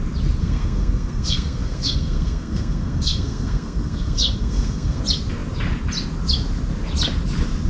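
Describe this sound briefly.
A bird chirping.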